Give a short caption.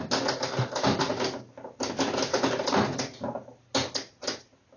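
Whirlpool FL 5065 washing machine's program selector knob being turned through its detents.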